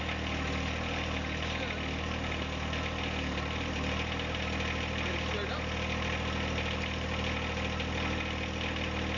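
John Deere 1025R compact tractor's three-cylinder diesel engine running steadily at idle.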